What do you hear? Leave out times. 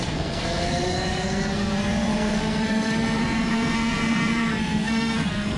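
65cc two-stroke flat track motorcycle engine at racing speed, heard from the bike itself over a steady rush of wind.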